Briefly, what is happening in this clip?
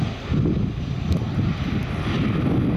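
Airbus A320's CFM56 jet engines at takeoff thrust during the departure roll and lift-off: a loud, steady engine noise with a high whine running through it.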